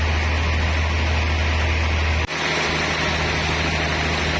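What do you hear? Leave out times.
Band sawmill machinery running steadily with a constant hum and hiss.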